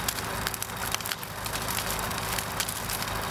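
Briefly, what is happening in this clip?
A steady motor hum under a dense, irregular crackling.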